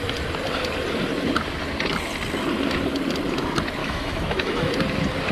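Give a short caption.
Wind buffeting the microphone of an action camera on a mountain bike's handlebars while riding a dirt singletrack. Under it, the tyres roll over dirt and the bike gives off frequent small rattles and clicks.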